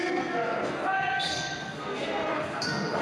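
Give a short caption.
Basketball being dribbled on a hardwood gym floor, with sharp bounces, sneakers squeaking on the court and voices on the court and in the stands, all echoing in the gym.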